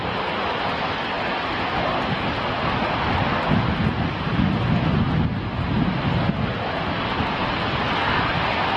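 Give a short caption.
RS-25 liquid-hydrogen/liquid-oxygen rocket engine firing on a test stand: a loud, steady rushing noise.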